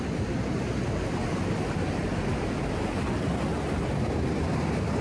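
Steady rush of ocean surf, small waves and foam washing through the shallows, growing a little louder near the end.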